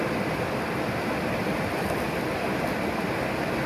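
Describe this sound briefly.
Steady rush of a fast, shallow river running over rocks in whitewater rapids.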